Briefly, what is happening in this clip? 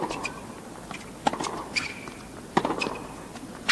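Tennis rally on a hard court.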